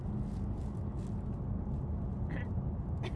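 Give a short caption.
Steady low rumble of a car's engine and road noise heard inside the cabin.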